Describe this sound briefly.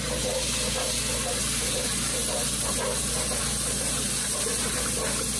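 Heavy cream poured into a hot browned butter-and-flour roux in a pot, sizzling and hissing steadily as it hits the hot roux and steams.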